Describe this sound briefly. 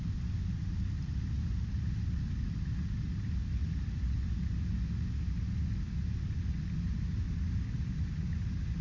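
Stream water rushing over and between rocks, a steady low rumble with a fainter hiss above it.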